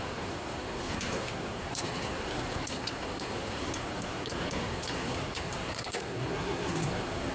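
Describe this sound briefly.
Small metal parts clicking and clinking as hands work on a bicycle's rear axle and brake fittings.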